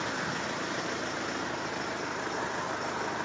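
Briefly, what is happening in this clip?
Truck engine idling steadily while it waits at a closed level crossing.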